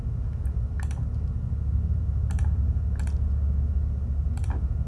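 Computer mouse and keyboard clicks: several short clicks, mostly in quick pairs, spaced out with pauses, over a steady low hum.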